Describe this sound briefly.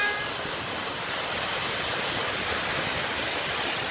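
Stormwater pumped out of the discharge pipes of a PSD.6 rainwater pumping station, pouring and churning into a concrete-lined retention basin: a steady rush of water.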